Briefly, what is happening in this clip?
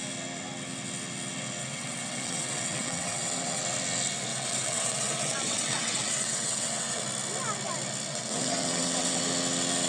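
Small gasoline engine of a motorised drift trike running at steady speeds.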